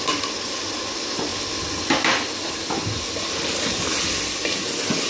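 Chopped tomatoes sizzling in the hot mutton and oil of a pressure cooker while a wooden spoon stirs and scrapes, with a few sharp knocks against the pot, the loudest about two seconds in.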